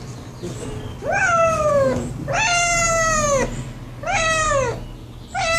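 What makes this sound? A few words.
kitten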